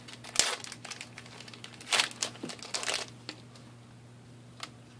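Trading cards being handled and flipped through by hand: a few short rustling, crinkling bursts in the first half, then only faint scattered clicks.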